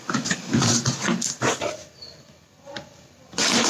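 Corrugated cardboard shipping box being handled and its flaps opened: scattered scrapes and rustles, a short lull about one and a half seconds in, then a louder burst of cardboard rubbing and flapping near the end.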